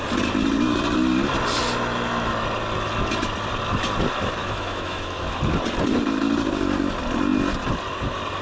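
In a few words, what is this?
dirt bike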